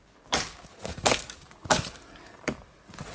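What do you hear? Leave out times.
Chopping blows into a dead spruce trunk.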